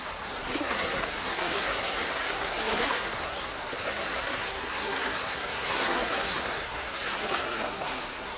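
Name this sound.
waves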